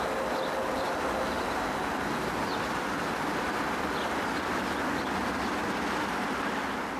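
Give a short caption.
A passenger train receding into the distance: a steady rumble.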